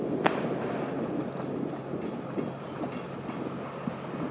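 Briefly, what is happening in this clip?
Covered hopper cars of a long freight train rolling along the track, wheels clicking and clattering over the rail joints, easing off slightly as the train moves away.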